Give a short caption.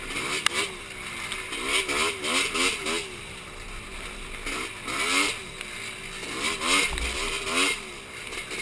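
Polaris Scrambler 400 two-stroke ATV engine revving up and down hard as it is ridden over a rough trail.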